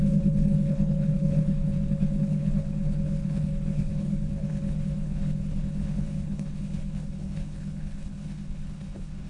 Sound effects > Other
metal crash reverberant 1
shopping cart. recorded with a zoom F3, homemade piezo pickup, and a diy piezo preamp kit